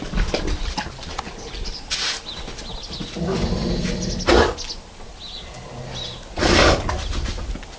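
A dog briefly making noise twice, about four and a half and six and a half seconds in, over a low rustling background.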